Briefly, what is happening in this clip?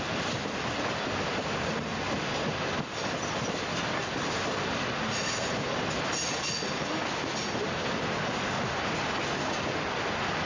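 Amtrak Capitol Corridor passenger train departing and rolling past close by, with a steady rumble and clatter of wheels over the track.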